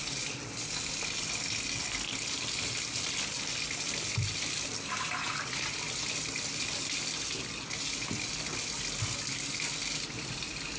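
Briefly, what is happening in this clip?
Kitchen tap running steadily into a sink while a dish is scrubbed under the stream. Occasional sharp clinks and knocks as dishes are handled, a few of them louder than the running water.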